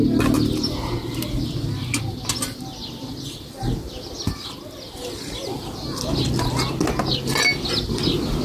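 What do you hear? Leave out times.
Chickens clucking.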